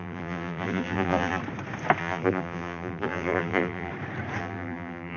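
Small fishing boat's engine running steadily, with a cluster of knocks and thumps from about one to four seconds in as a freshly caught yellowfin tuna is handled in the fish hold.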